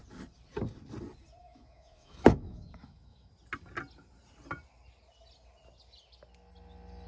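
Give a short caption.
Irregular knocks, clicks and rubbing from handling a wooden nest box and its hinged metal cover.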